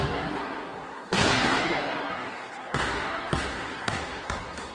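Volleyball struck with the hand in an underhand serve, then thudding onto the gym floor about a second later and bouncing again a second and a half after that, followed by a few smaller bounces. Each impact rings on in the hall's echo.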